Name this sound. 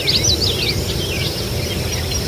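songbird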